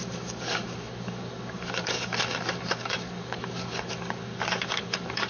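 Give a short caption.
3D-printed plastic gears and rack clicking and scraping in scattered bursts of faint clatter as the mechanism is turned by hand.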